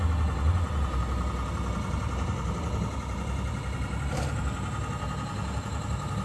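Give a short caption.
Two Mamod Boulton model diesel locomotives double-heading a train: a steady mechanical whine with a low rumble of wheels on the track.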